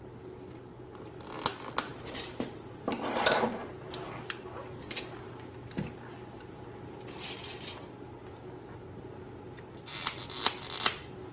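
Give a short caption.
Hose clamps, hose-clamp pliers and other small metal parts being handled on a workbench while rubber fuel hose is fitted together: scattered sharp clicks and clinks with brief rustles.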